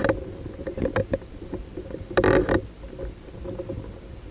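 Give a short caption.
Muffled water sounds picked up through an underwater camera housing.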